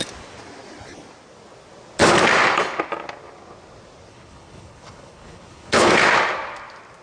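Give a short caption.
A Schmeisser AR15-9 Sport 9 mm semi-automatic carbine fired in slow, aimed single shots.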